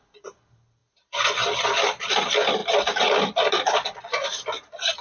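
Wire balloon whisk beating a thin milk mixture in a plastic bowl, its wires scraping and rubbing against the bowl in rapid strokes. The whisking starts about a second in and tails off near the end.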